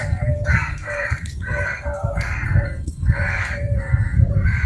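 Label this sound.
animal call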